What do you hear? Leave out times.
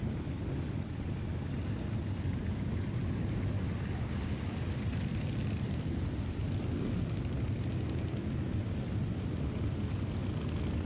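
A procession of cruiser-style motorcycles riding past at low speed, a continuous engine rumble whose pitch rises and falls as bikes come and go, with several brief sharp cracks through the first two-thirds.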